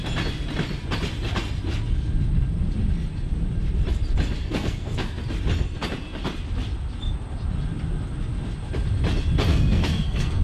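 Freight train cars rolling across a railroad diamond crossing: wheels clattering in irregular clacks over the crossing, over a steady rumble. The last car, a boxcar, goes by near the end.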